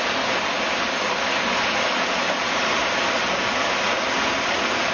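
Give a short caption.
Storm runoff after a hard rain rushing in a ravine and pouring over a rock-filled wire gabion: a loud, steady sound of fast-moving water.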